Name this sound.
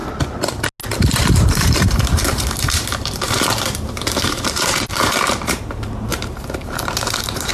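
card pack wrapper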